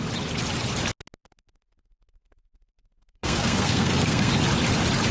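Steady outdoor background hiss with no barking, cut about a second in by roughly two seconds of dead silence, as at an edit in the audio.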